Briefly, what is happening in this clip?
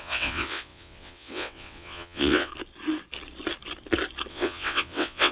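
Close-miked chewing and crunching as a person eats crisp pan-fried dumplings, black bean noodles and kimchi: a dense run of wet crackles, crunches and bites.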